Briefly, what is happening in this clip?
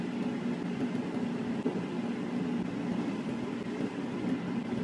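Nankai electric commuter train running at about 75–80 km/h, heard from inside the driver's cab. There is a steady rumble of wheels on the track, with a faint high steady whine.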